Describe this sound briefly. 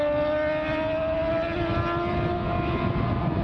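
Yamaha FZ6's 600 cc inline-four engine pulling at highway speed, its pitch slowly rising and falling with the throttle.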